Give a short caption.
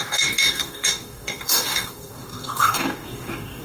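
Eating sounds from crisp battered fried food: a run of sharp crackles and clicks as pieces are picked from the serving tray and bitten.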